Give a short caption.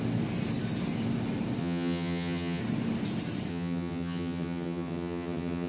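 Air-cooled chiller running.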